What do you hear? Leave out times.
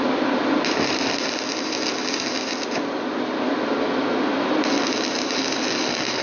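Stick-welding arc of a 3 mm rutile electrode at 90 amps crackling steadily as it lays a weld on a steel pipe joint.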